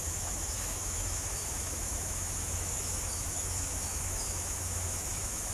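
Steady, high-pitched chorus of insects trilling without a break, over a low hum.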